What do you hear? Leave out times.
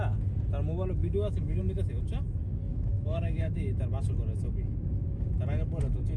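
Steady low rumble of a car driving, heard from inside the cabin, with voices talking on and off.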